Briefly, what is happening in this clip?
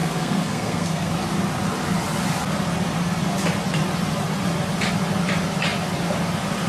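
A plastic ladle stirring and scooping thick chili seasoning paste in a plastic tub, giving a few short clicks and wet scrapes, over a steady low hum.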